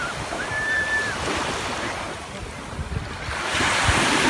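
Small sea waves breaking and washing up the sand, with wind buffeting the microphone; the surf eases off near the middle, then a wave breaks louder about three and a half seconds in.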